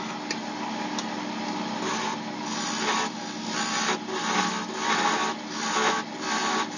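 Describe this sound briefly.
Electric wood lathe running with a steady hum while a hand-held turning chisel cuts the spinning cherry-wood handle blank, giving repeated bursts of scraping as the tool bites and lifts.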